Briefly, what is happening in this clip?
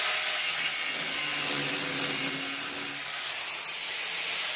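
Small angle grinder with a thin cutting disc slicing through rusted sheet steel at the base of a Land Rover door pillar. It runs loud and steady, its pitch wavering as the disc bites.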